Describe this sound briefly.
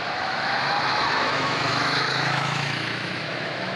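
The KA Harina passenger train running past close by: a continuous rolling rumble of its coaches on the rails, swelling and fading several times as the train goes by.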